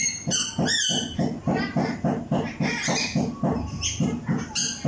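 Pet parrot calling: a few whistled calls that slide up and down, then a quick run of short clucking calls at about five a second, and another whistled call near the end.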